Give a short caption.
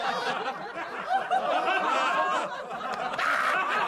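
Canned audience laughter.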